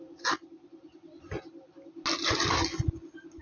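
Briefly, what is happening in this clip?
Small cardboard product boxes being set and pushed into a large cardboard carton: a few sharp knocks and scuffs of cardboard on cardboard.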